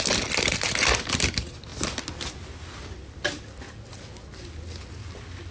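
Foil wrapper of an Optic football trading-card pack being torn open and crinkled by gloved hands, a dense crackling for about two seconds that then thins out.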